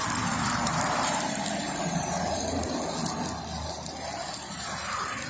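Chicken shashlik skewers sizzling over hot charcoal in a mangal: a steady hiss with faint scattered crackles from the embers.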